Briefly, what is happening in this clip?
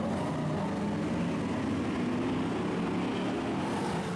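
Several heritage F1 stockcars' V8 engines running hard around a short oval, engine pitch rising and falling as the cars lap and slide through the bends.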